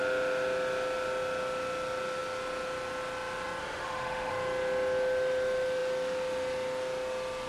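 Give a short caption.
Loud, continuous drone of overlapping held tones.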